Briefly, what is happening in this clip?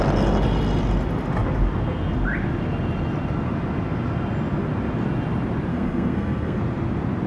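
City street traffic noise: a continuous rush of passing cars and engines from fairly heavy traffic.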